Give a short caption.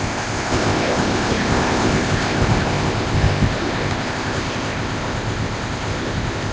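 Mountain waterfall pouring into a rocky plunge pool: a steady, even rush of falling water.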